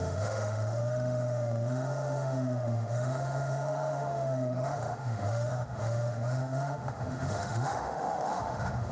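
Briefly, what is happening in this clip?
Audi R8 LMS GT4's naturally aspirated 5.2-litre V10 running in place at a steady fast idle.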